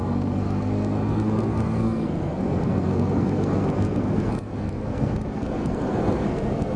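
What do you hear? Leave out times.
Lexmoto Ranger motorcycle engine pulling away from a standstill.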